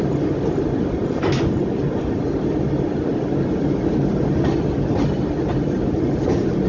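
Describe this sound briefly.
Moving train heard from on board the coach: steady rolling rumble with occasional sharp clicks of wheels over rail joints.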